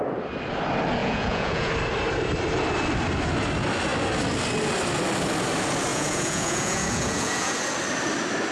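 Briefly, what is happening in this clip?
Small twin rear-engine jet passing low overhead on landing approach.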